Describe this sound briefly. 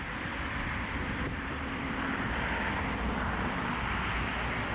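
Steady road traffic noise, a continuous rumble of passing vehicles that stays loud throughout.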